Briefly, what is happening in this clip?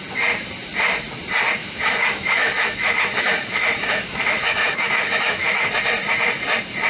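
Steam-exhaust chuffs from the DCC sound decoder of a Bachmann Double Fairlie model locomotive, played through its small onboard speaker. The beats start slow and quicken steadily as the locomotive pulls away and gathers speed.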